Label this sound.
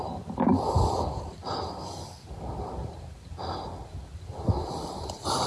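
breathing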